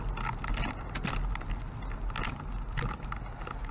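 Irregular light rattling and sharp clicks, several a second, like keys or loose gear jangling as the camera's carrier is moved along a concrete sidewalk, over a steady low hum.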